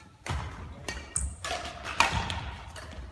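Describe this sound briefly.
Badminton rallies in a large sports hall: sharp racket strikes on the shuttlecock, with players' footsteps thudding and shoes squeaking on the court floor, all echoing in the hall.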